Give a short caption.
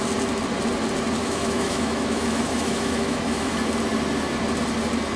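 TIG welding arc on 1/8-inch steel, with filler rod fed in by hand: a steady hiss over a low hum.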